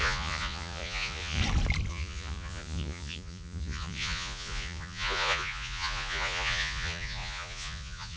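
Shallow water sloshing and trickling in uneven spurts, over a low rumble, with a few sharper splashes or drips near the end.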